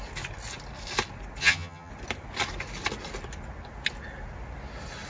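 A metal fork cutting into the crisp baked crust of a chicken pot pie on a paper plate: faint scattered clicks and crackles.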